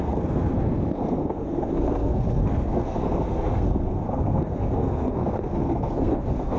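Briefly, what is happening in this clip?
Alpine slide sled running down its track: a steady rolling rumble mixed with wind buffeting the microphone, with a few small clicks along the way.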